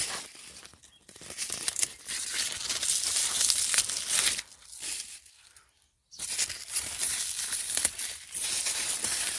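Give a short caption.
Cucumber leaves and vines rustling and crackling against the phone as it is pushed in among them, with irregular crinkly handling noise.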